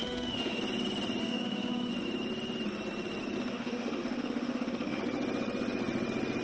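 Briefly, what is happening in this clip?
A scatter of clicks and knocks from handling the drill and its chuck.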